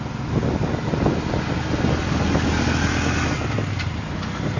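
Small vehicle's engine running, with road noise and rattling, heard from on board while moving. A hiss of tyres and wind swells through the middle.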